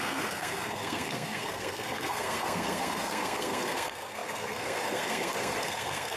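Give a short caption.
Propeller wash from a Torqeedo Cruise 4.0 electric outboard churning and rushing the water as the boat moves, with a faint, steady, fairly low whine from the electric motor underneath.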